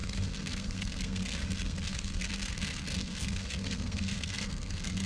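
Ride noise from a gravel bike on a loose dirt-and-gravel road: tyres crunching and grinding with a constant crackle of small clicks and rattles, over a steady low wind rumble on the front-mounted camera's microphone.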